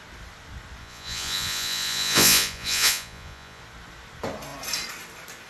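A power drill runs for about two seconds, with a steady high whine at the start, followed by two short scraping bursts.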